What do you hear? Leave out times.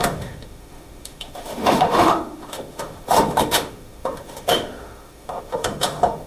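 New sheet-metal repair panel being pushed and worked up into a rusty steel VW Bus lower A-post by hand: irregular clicks, taps and scraping of metal on metal as its notched tabs catch and slide inside.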